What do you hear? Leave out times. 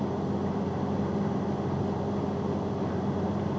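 Truck engine and road noise heard from inside the cab while cruising on the highway.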